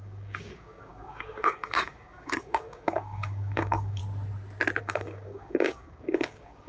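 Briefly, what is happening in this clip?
Person chewing food close to the microphone.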